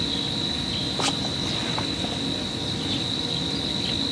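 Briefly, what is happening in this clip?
A steady high-pitched insect-like trill that runs without a break.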